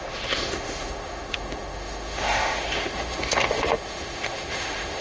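Eating utensils handled against a camping pan and dishes: soft handling noise and small clicks, then two sharp clinks close together a little before four seconds in.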